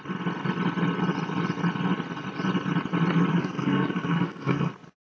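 A sharp click, then a steady low humming background noise that cuts off abruptly near the end.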